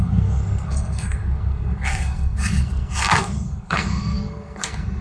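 A knife peeling cassava root: a series of about seven short scraping cuts through the peel, the loudest a little before three and a half seconds in, over a steady low hum.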